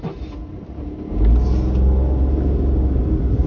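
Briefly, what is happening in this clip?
Car engine and tyre rumble heard from inside the cabin as the car pulls away from a stop and drives along.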